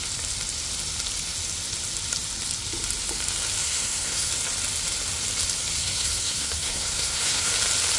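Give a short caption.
Food sizzling in a hot frying pan while it is stirred.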